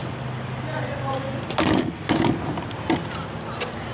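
Several sharp knocks and clacks, the loudest about two seconds in, over a steady low hum and faint voices.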